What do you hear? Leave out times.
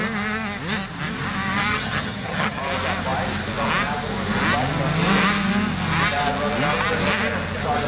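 Several motocross dirt bikes racing on a dirt track, their engines revving up and down over and over as they go over the jumps and pass by, one pass overlapping the next.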